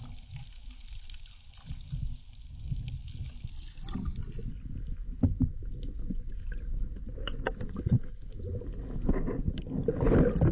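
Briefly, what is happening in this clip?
Muffled underwater sound from the camera housing: water rushing and gurgling, with frequent knocks and clatters as the speared fish, shaft and spear gun are handled.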